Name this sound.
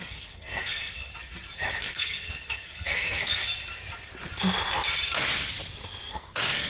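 gym weights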